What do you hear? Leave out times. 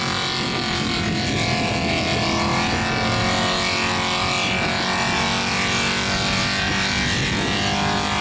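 Holden VK Commodore's V8 engine held at high revs through a burnout, with the rear tyres spinning and screeching on the bitumen.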